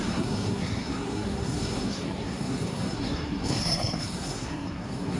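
Pakistan Railways passenger coaches rolling past on the track with a steady, loud rumble and rattle of wheels on rails. A thin, high wheel squeal comes in about four seconds in.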